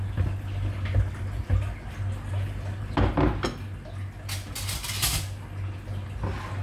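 Kitchen utensils clinking and scraping against a cooking pot, with a couple of sharper clinks about two and a half seconds in, over a steady low hum.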